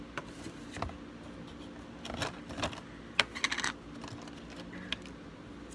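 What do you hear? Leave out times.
Small plastic clicks and taps as a doll's tiny plastic shoes are handled and pushed onto its feet, coming irregularly.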